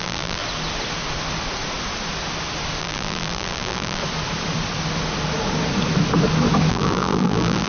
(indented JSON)
{
  "title": "shedded poplars X gusts",
  "date": "2022-01-16 14:00:00",
  "description": "...leafless poplars in 3-4ms gusts...",
  "latitude": "37.85",
  "longitude": "127.75",
  "altitude": "125",
  "timezone": "Asia/Seoul"
}